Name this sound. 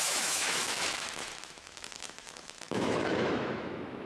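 firework rocket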